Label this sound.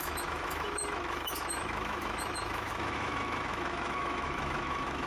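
tractor engine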